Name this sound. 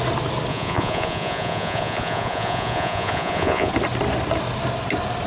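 insect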